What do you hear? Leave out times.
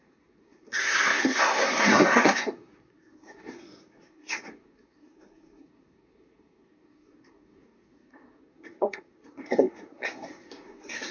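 Small handling noises from fingers working a silicone jig skirt on a hook held in a vise.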